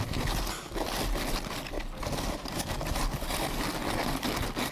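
Shredded kraft paper filler being pushed and tucked by hand inside a corrugated cardboard box: a dense crinkling rustle that stops about four and a half seconds in.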